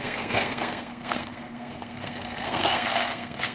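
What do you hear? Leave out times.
Tissue paper crinkling and rustling as hands pull the wrapping open, with a few sharp crackles.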